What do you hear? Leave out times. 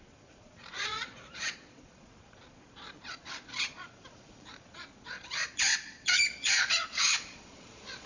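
Parrots squawking and screeching in loud, harsh bouts of calling.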